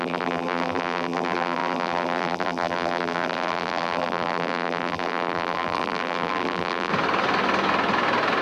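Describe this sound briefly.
Street traffic passing close by: cars, a lorry and buses driving past, a steady mix of engine and tyre noise.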